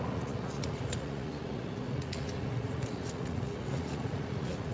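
Scattered light clicks and crinkling of enamelled copper wire coils being handled and fitted into the slots of an electric motor stator, over a steady low hum.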